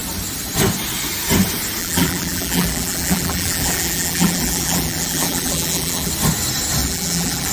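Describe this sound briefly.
Ivatt Class 2MT 2-6-2 tank locomotive No 41241 getting under way, its exhaust beating slowly and unevenly over a steady hiss of escaping steam.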